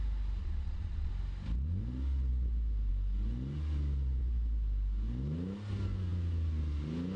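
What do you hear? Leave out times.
Ford Mondeo ST220's 3.0 V6 through a Mongoose full exhaust system, heard at the tailpipes.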